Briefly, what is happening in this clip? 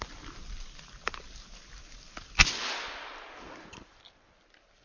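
Hunting laika barking in two quick runs of about three barks each, typical of a dog barking at a squirrel up a tree.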